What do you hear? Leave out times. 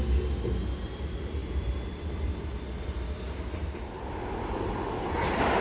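R160 subway train arriving at an underground station platform.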